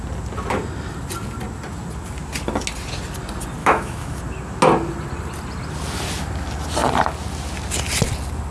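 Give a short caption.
Sending-unit lock ring on a new steel gas tank being driven around with a screwdriver to tighten it.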